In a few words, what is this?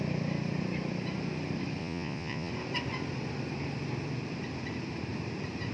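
weir water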